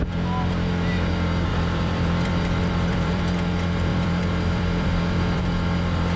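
Can-Am Commander side-by-side's engine running at a steady cruising speed, an even low drone under a haze of wind and tyre noise.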